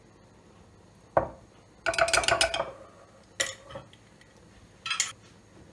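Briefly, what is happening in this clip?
Metal spoon clinking and knocking against glass jars as yogurt is spooned from one jar into another: a few single clinks.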